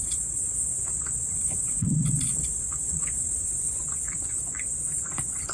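Cat eating from a shallow dish: faint, scattered small clicks of licking and chewing, with one dull thump about one and a half seconds in, over a steady high hiss.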